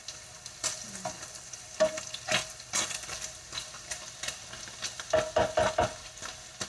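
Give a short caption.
Spam slices frying in shallow oil in a nonstick skillet.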